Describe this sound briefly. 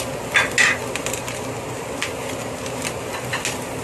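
Shredded carrots sizzling in oil in a wok while a wooden spatula stirs and tosses them, scraping and knocking against the pan.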